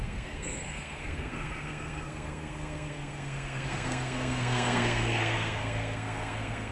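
Small boat's engine running slowly, a steady low hum that grows a little louder about halfway through. A brief thump right at the start.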